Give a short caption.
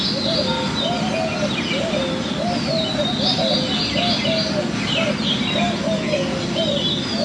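Several birds chirping together, with many quick, overlapping high chirps.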